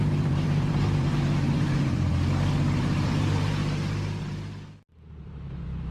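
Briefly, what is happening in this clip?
Off-road 4x4 engine running steadily under load on a muddy track.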